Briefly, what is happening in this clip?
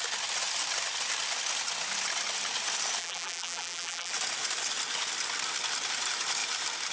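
Motorized animal coin banks running together: a dense, steady mechanical whirring and clattering of small gear motors, full of rapid clicks, starting suddenly.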